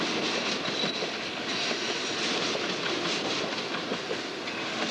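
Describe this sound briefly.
Freight cars rolling past on jointed track: steady wheel rumble and clatter.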